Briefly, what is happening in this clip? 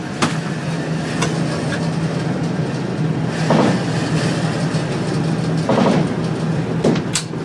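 Gunshots at an indoor shooting range: single sharp cracks at irregular intervals.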